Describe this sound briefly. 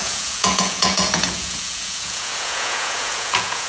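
Chicken pieces frying in a metal pan: a faint hiss under a glass lid.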